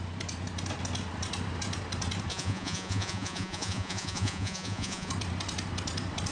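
Motorcycle engines idling: a steady low engine note with rapid exhaust pulses.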